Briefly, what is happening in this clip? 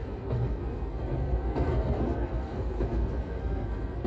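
Onboard running sound of a Nagano Electric Railway 3500 series (ex-Eidan 3000 series) electric train: a steady rumble from wheels and running gear.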